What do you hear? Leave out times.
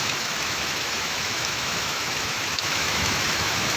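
Heavy rain falling steadily onto flooded ground: a dense, even hiss.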